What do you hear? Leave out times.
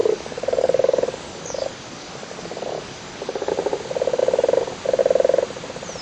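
Common frogs calling in a chorus during spawning, the calls of males on the breeding water.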